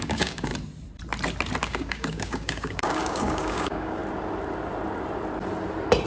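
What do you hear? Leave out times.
Kitchen handling sounds: a burst of clinking and splashing from glass, ice and liquid.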